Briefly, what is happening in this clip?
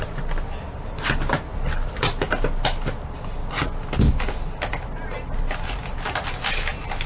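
Irregular clicks, taps and crinkles of shrink-wrapped trading-card boxes being handled and set down, with scattered sharper clicks.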